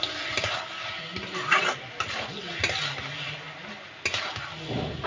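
Metal spatula scraping and stirring a spiced chicken and potato curry in an aluminium kadai, with a series of scrapes and knocks against the pan roughly once a second over a light sizzle. The masala-coated meat is being fried down nearly dry, so it sizzles rather than bubbles.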